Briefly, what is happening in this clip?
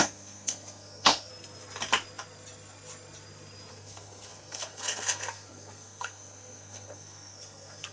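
Clicks and clinks of small objects handled on a tabletop, with a plastic bottle's screw cap taken off and set down among them. About a dozen uneven sharp knocks.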